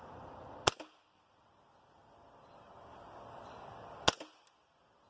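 Hatsan Invader Auto .25-calibre semi-automatic PCP air rifle firing two shots about three and a half seconds apart. Each is a sharp crack followed a moment later by a fainter knock.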